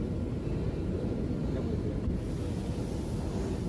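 Maxi-roll tissue paper slitting machine running, a steady low rumble.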